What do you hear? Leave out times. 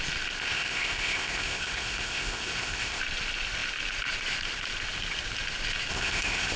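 Wind rushing over an action camera's microphone, with tyre rumble from a mountain bike rolling fast downhill and scattered clicks and rattles from the bike.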